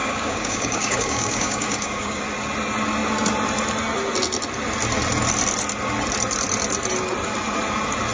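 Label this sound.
hand mixer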